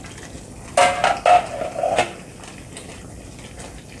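Metal cookware clanking twice, about half a second apart, about a second in, with a brief ringing tone after. Then faint bubbling of thick simmering tomato gravy in the open kadai.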